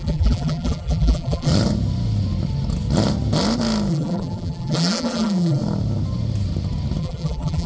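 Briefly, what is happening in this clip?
1972 Chevrolet Nova's 383 V8 running steadily.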